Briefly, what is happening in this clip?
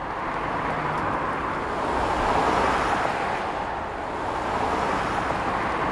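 Street traffic: several cars pass one after another.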